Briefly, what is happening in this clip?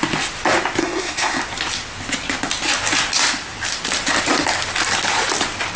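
Scissors snipping through a cardboard book parcel, with cardboard handling and paper and bubble-wrap packaging crinkling as the book comes out. Many short separate clicks and rustles.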